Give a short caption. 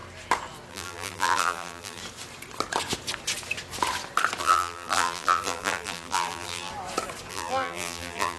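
Pickleball rallies: paddles striking the plastic ball in a string of sharp pops at irregular intervals, with background voices now and then.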